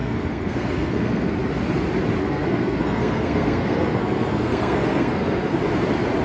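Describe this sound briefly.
R68A/R68 New York subway train approaching through the tunnel.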